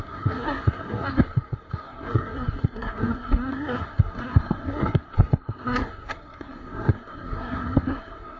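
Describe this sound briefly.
Dirt bike engine revving up and easing off again and again as it rides a rough trail, with frequent knocks and clattering over bumps.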